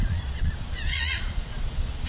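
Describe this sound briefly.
Birds calling: a dense run of quick chirps and whistles.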